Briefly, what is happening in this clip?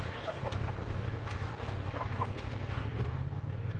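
Off-road vehicle's engine running at low, steady revs over a rough dirt trail, with scattered knocks and rattles from the bumps.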